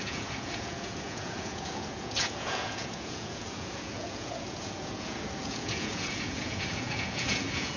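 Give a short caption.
Wire shopping cart pushed across a supermarket floor, its wheels and basket rattling steadily over the store's background noise.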